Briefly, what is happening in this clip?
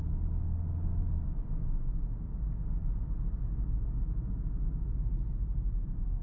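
Inside the cabin of a Kia Sorento 1.6 T-GDI hybrid.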